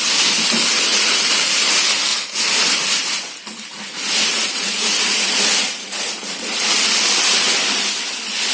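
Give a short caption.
A thin plastic bag rustling and crinkling steadily as it is pulled and worked off a metal range hood.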